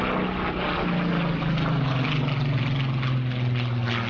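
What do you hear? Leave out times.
Supermarine Spitfire Mk XIV's Rolls-Royce Griffon V12 engine in flight.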